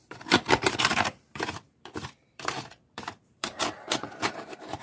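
Aluminium foil pan crinkling and scraping as it is tipped over a canning funnel, with chicken pieces clattering through into a glass mason jar: a quick, irregular run of crackles and scrapes with short pauses.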